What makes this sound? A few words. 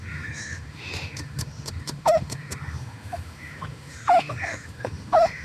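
francolin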